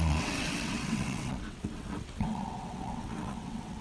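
Fineliner pen drawing on paper: a soft scratchy stroke lasting about a second and a half, with a low bump at the very start and a sharp tap a little past halfway.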